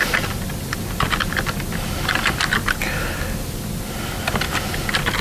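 Computer keyboard being typed on, quick runs of key clicks with short pauses between them, as a word is entered.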